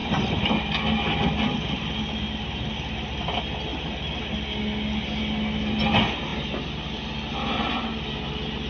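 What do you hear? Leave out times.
Sany 220 hydraulic excavator's diesel engine running steadily under load while it works quarry stone.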